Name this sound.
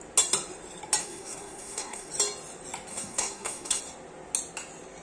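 spoon stirring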